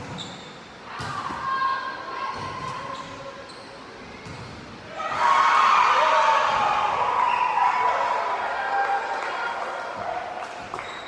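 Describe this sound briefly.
Volleyball rallies echoing in a large sports hall: players' shouted calls in bursts.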